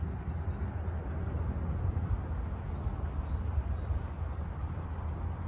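Wind buffeting the microphone: a steady, fluctuating low rumble with a thinner hiss above it and no distinct events.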